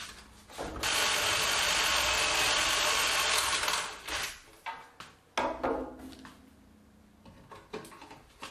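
Cordless drill running steadily for about three seconds while drilling into the black steel stovepipe elbow where it joins the chimney adapter, then stopping. Small metal clicks and knocks follow.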